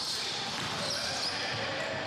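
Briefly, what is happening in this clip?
Basketball bouncing on a hardwood gym floor during a game, mixed with players' voices calling out, all echoing in the large gym.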